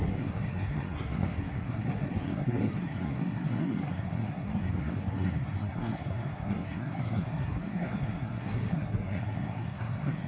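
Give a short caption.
Covered grain hopper cars of a freight train rolling past at a steady pace: a continuous low rumble of steel wheels on rail.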